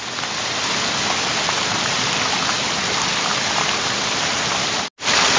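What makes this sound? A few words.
stream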